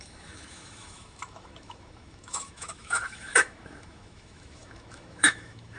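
Small plastic bottles handled with gloved hands: soft handling noise with a few sharp plastic clicks and taps as one reagent bottle is tipped and squeezed into another, the loudest clicks a little past the middle and another near the end.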